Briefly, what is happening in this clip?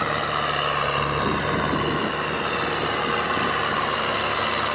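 Kubota M6040SU tractor's diesel engine running steadily as it works a flooded rice paddy with its front blade and rear rotary tiller, its pitch shifting a little with the load.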